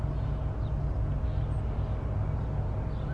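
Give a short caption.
Diesel locomotives hauling a loaded freight train, working hard under load in the distance: a steady low rumble. Small birds chirp now and then over it.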